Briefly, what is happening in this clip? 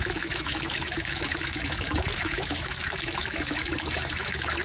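Pond water steadily trickling and bubbling around a submerged pipe outlet in a small koi pond.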